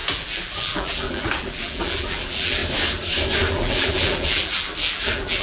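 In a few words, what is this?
scraping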